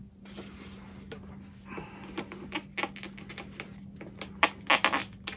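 Stiff plastic parts of a Godzilla figure rubbing, scraping and clicking as the tail piece is forced against a tight body socket that will not take it. The clicks and scrapes come thicker from about halfway, loudest about four and a half seconds in.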